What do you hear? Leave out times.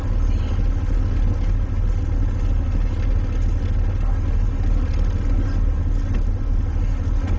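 Towboat engine running steadily under load, a low rumble with faint steady tones above it.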